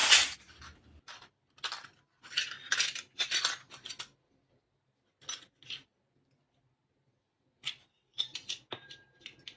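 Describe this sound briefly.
Miniature stainless-steel toy plates set down on a hard surface one after another.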